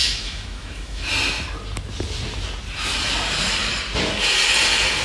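A woman breathing out: two short puffs through the nose, then a long, louder sigh-like breath out near the end.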